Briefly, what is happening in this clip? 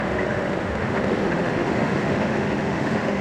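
A Toyota Dyna Urban Supporter delivery van's engine running steadily.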